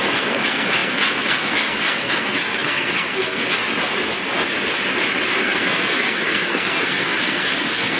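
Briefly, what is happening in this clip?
A CSX freight train's cars rolling past at steady speed: a continuous rumble of steel wheels on rail with rapid clickety-clack over the rail joints.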